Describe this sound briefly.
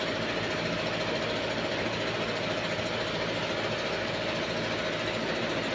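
Belt-driven rice mill running and milling grain, powered by a Mitsubishi 4DR5 four-cylinder diesel engine through V-belts.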